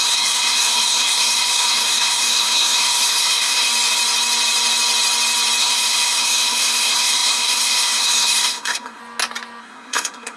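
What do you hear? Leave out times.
KitchenAid bowl-lift stand mixer's motor running at a steady pitch, a hum of several fixed tones, as its dough hook kneads bread dough.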